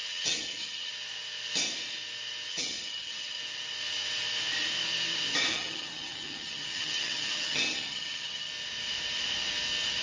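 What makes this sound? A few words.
power tool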